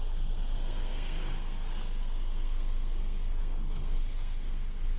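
Car engine and road noise heard from inside the cabin: a steady low rumble as the car rolls slowly forward, with a hiss higher up that is strongest in the first couple of seconds.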